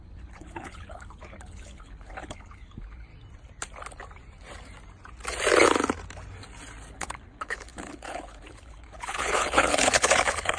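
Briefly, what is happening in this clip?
Hippopotamus chewing lettuce and greens.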